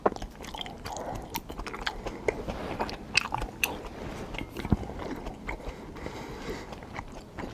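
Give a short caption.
Close-miked chewing and biting of tteokbokki (stir-fried rice cakes): a steady run of wet mouth clicks and chews.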